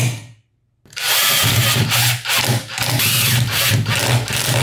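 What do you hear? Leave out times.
Hand-tool work on the band saw's metal gear housing: three runs of rapid, evenly repeated scraping strokes.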